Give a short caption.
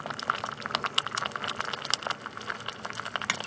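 Tap water running into a stainless steel kitchen sink while leafy greens are rinsed, with scattered clicks and splashes. Later, water heating in a pot.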